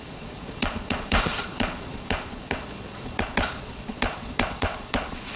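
Stylus tip tapping and clicking against a tablet screen while words are handwritten: a string of sharp, irregular taps, a few a second.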